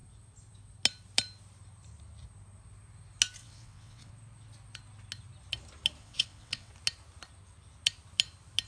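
A hammer tapping a screwdriver into the seal groove of a steel excavator boom-cylinder gland to work out the old seal: about a dozen sharp taps, a few singles early on, then a quicker run of strikes in the second half.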